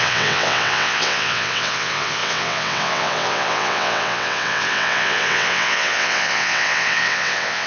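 Street traffic noise: a motor vehicle's engine running and fading, over a steady background hum. A brief high chirp comes near the end.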